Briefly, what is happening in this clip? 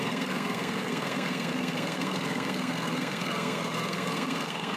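Small outboard motor running steadily as the boat moves along trolling.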